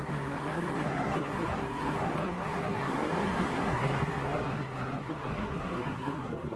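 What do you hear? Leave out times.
Car driving along a country road, heard from inside the cabin: a steady engine hum with road and wind noise.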